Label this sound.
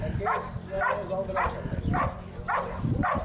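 dog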